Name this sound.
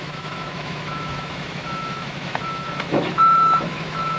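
backup alarm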